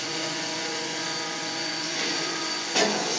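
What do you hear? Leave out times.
Junttan hydraulic pile-driving rig running steadily without hammering, its engine and hydraulics making a continuous mechanical noise.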